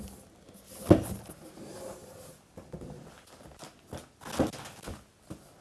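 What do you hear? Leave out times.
A large cardboard box being handled on a wooden table: turned over, knocked down and slid, its flaps pulled open, with rustling and scraping between several knocks.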